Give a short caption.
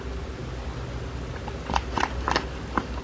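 A paper tea-bag sachet crinkling and crackling as it is handled. The crisp crackles are scattered.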